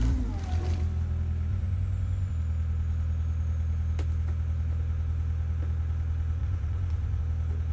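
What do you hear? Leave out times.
Skid steer engine.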